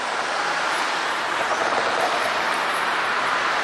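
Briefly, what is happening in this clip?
Low-floor tram approaching along the track.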